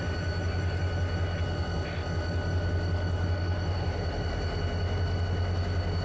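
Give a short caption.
CSX freight train's diesel locomotives running close by: a loud, steady low drone with constant high whining tones over it.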